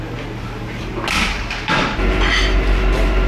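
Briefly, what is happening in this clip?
A commercial kitchen oven: light clatter.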